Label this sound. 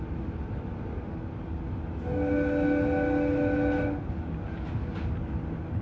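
train horn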